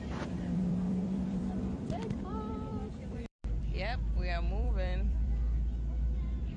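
Jet airliner cabin noise inside a Southwest Boeing 737 as it moves off for takeoff: a steady engine rumble, much deeper and stronger in the second half, with voices over it.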